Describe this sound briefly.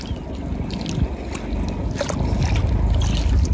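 River water sloshing and splashing as a person wades and gropes by hand for prawns.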